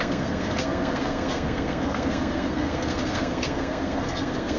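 KTR8000 'Tango no Umi' diesel railcar rolling slowly along the platform, heard from inside the passenger cabin: a steady low rumble with wheels clicking over the track joints a few times a second.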